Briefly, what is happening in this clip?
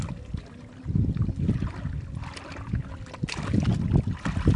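Hands sloshing and squelching through shallow muddy water and soft mud while feeling for catfish, in irregular splashes and wet slaps.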